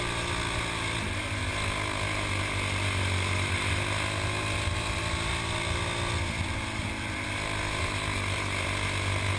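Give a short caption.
Stock four-stroke kart engine under race load, heard from on board.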